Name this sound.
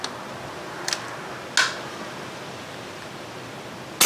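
air rifle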